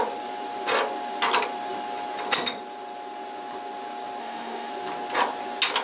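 Milling-machine vise being tightened by its handle: a series of short metal clunks and clinks, in two bunches, as the handle is worked to snug the part against a parallel. A steady electrical hum runs underneath.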